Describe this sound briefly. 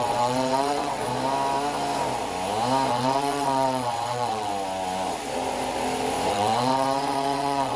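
Large stationary band sawmill running and sawing through a log: a loud, steady buzzing drone whose pitch rises and falls over and over.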